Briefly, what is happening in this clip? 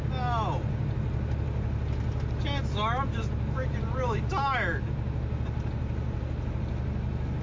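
Steady low drone of a heavy truck's engine and road noise, heard inside the cab while driving at speed.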